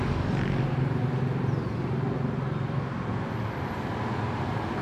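Road traffic: a motor vehicle engine running nearby, a steady low hum with road noise.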